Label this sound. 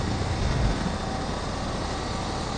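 motorcycle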